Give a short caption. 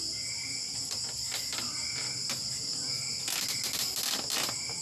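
Crickets trilling steadily in the background, with scattered sharp knocks and clatters as a person gets up off a padded workout bench and moves about.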